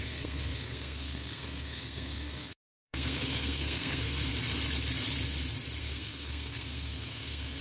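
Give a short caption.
Wagyu New York strip steak sizzling as it sears in butter and olive oil with garlic cloves, a steady frying hiss.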